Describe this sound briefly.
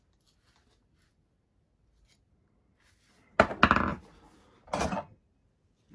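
Metal hand tools clattering against each other and the workbench: a few faint ticks.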